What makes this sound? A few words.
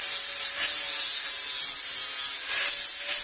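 angle grinder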